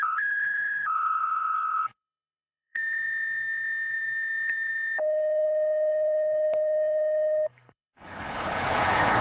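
Fire radio dispatch paging tones, two tone-outs in a row over a low radio hum. The first is a short run of steady beeps switching between two pitches, and the second is a high steady tone for about two seconds followed by a lower one for about two and a half. About eight seconds in, loud street traffic noise starts, with a siren slowly rising in pitch.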